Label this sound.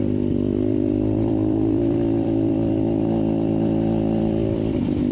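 motorcycle engine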